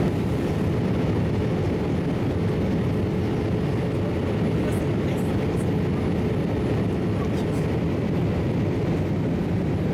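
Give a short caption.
Steady low rumble and rush of air inside a Boeing 787 Dreamliner's cabin at cruise, the engines and airflow giving an even, unbroken noise.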